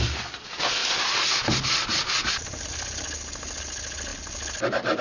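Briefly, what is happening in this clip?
A cloth rubbing and scrubbing over the plastic base of a computer case.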